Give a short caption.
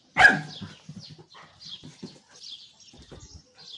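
A dog barking in short, separate barks spread out with pauses between them.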